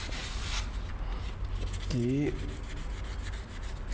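Sandpaper rubbed by hand over a chrome-plated plastic headlight part: rasping strokes, strongest in the first second and then lighter, scuffing the chrome so paint will adhere. A brief voiced sound about halfway through.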